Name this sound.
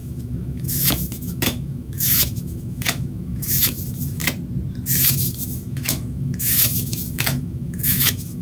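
trading cards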